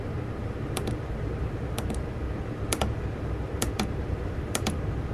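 Tactile push-button switches on a small circuit board being pressed and released about once a second. Each press gives a sharp double click, seven in all.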